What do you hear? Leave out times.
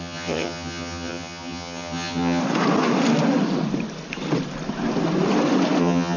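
Inflatable PVC boat being hauled over a beaver dam of sticks.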